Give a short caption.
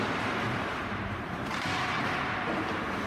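Ice hockey play in a small rink: skates scraping and several sharp knocks of sticks and puck, some loud enough to be the puck hitting the boards.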